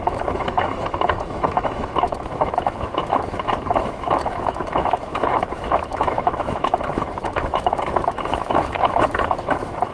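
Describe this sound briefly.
A hang glider being carried at a walk: irregular knocking and rattling of its frame and hardware, with footsteps on grass and dry straw.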